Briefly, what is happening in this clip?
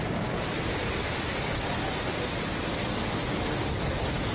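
Strong storm wind blowing over the microphone: a steady rushing noise with a heavy, uneven rumble underneath.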